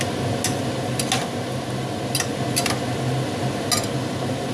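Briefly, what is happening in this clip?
Steady hiss and hum of food cooking in a steaming wok and pot, with sharp clicks of a metal slotted spatula knocking against the pot as it stirs.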